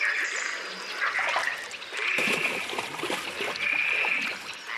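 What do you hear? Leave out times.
A chorus of frogs croaking.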